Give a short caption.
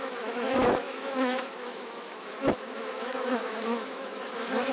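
Honeybees buzzing in a steady hum around an opened hive crowded with bees, with a few sharp knocks among it.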